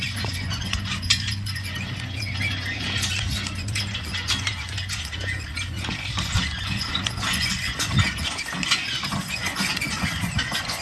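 Metal harness hardware on a hitched team of Percheron draft horses clinking and rattling in small, irregular clicks as the horses shift and step. Under it is a low steady hum that fades out about halfway through.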